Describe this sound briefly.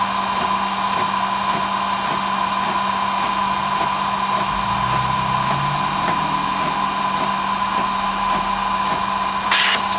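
Fujifilm DX100 Frontier-S inkjet photo printer running as it feeds out a long print: a steady motor hum with a constant high tone and faint regular ticks.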